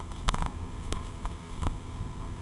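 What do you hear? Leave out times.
About ten short, irregularly spaced clicks of a pen stylus tapping on a tablet as a word is handwritten.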